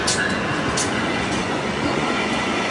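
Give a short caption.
Brightline passenger train passing close by at speed.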